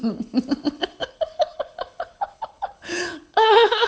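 A woman laughing in a quick, even run of short "ha" pulses, about five a second, with a sharp intake of breath about three seconds in and a louder burst of laughter after it. The laugh is set going on purpose from the belly.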